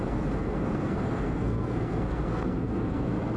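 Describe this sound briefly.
Car engine and tyre road noise heard from inside the cabin while driving, a steady low rumble.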